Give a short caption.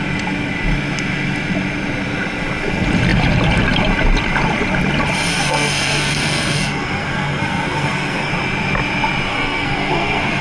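Underwater sound of a scuba diver breathing through a regulator, heard through a camera's waterproof housing.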